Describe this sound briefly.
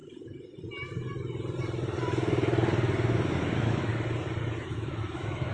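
A motor vehicle passing by.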